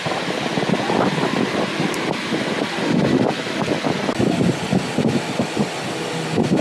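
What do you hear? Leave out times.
Small wooden blocks being set down by hand and knocked against one another, giving irregular light clicks and taps over a steady background hiss.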